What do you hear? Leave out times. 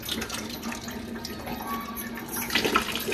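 Water running from the spout of a lever-operated hand pump as its handle is worked.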